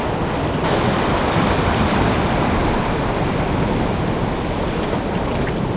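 Steady wind buffeting the microphone over the rush of sea surf and swell.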